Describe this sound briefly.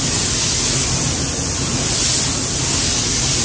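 Compressed-air paint spray gun hissing steadily as clear coat is sprayed over the car's paint.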